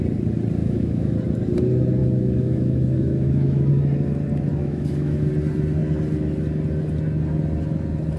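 An engine running steadily, its tone strengthening and rising slightly about two seconds in.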